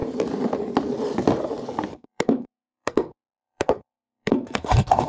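Sharp knocks of plastic on a countertop as a plastic noodle bowl and its clip-on lid are set down: four single knocks about two-thirds of a second apart, then a quicker cluster near the end. Before them, for a little over two seconds, a steady low noise with scattered clicks.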